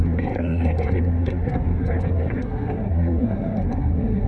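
Excavator diesel engine running steadily with a low hum while the bucket digs a footing trench, heard from the operator's cab, with scattered light clicks and rattles.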